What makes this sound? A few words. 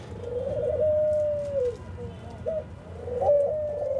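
dove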